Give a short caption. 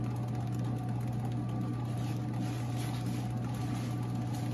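Large floor-standing commercial planetary mixer running steadily, mixing batter in its stainless-steel bowl. Its motor and gearbox give a constant low hum with a faint steady whine above it.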